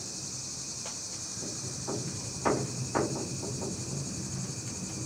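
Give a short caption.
Steady high-pitched insect chorus over the low, steady hum of a cable-hauled funicular car running on its track.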